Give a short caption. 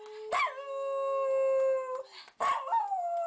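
Jack Russell terrier howling.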